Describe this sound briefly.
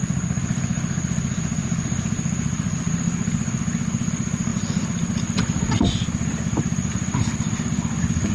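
A motor running steadily in the background, a low drone with a fine even pulse, under a thin steady high tone.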